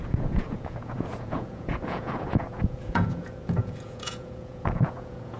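Scattered metal clicks and knocks as the small safety chain holding down a mini chop saw's head is worked loose by hand, with handling bumps; the sharpest click comes about two and a half seconds in.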